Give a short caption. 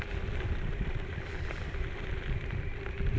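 All-terrain wheels of an Evolve electric longboard rolling over a gravel road, with wind buffeting the microphone.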